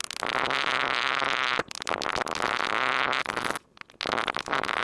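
Kinetic sand being pressed down into a tall glass, giving a grainy crackling that comes in three stretches with short breaks between.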